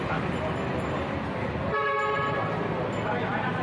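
A vehicle horn honks once, a short blast of about half a second, about two seconds in, over the steady noise of a city street. Voices come in near the end.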